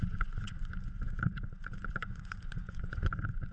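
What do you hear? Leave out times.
Continuous rumble of a drift trike riding over snow, heard through a GoPro with wind buffeting the microphone. A steady whine runs underneath, and many small knocks and clicks come from the trike jolting over the surface.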